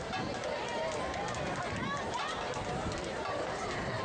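Indistinct chatter of spectators in the stands, a babble of overlapping voices with scattered clicks and knocks.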